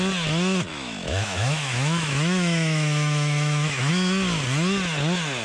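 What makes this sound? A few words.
chainsaw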